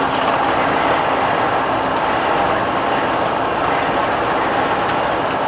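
Steady road and tyre noise with engine drone from a vehicle cruising at about 80 km/h, heard from inside the cab, with a steady low hum and a faint steady high whine.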